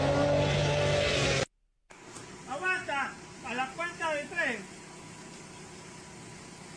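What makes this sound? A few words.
car engine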